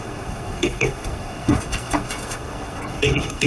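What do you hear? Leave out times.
Watercolour brush clicking and tapping against the pans of a paint box as paint is picked up.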